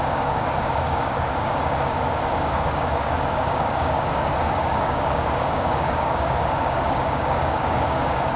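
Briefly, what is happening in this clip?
Steady drone of a Sonex Waiex's Corvair 3.0 air-cooled flat-six engine and propeller heard inside the cockpit during a descent.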